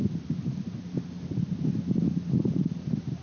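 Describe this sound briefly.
Footsteps on dry grass close to the microphone: a continuous run of low, muffled thuds and rustling.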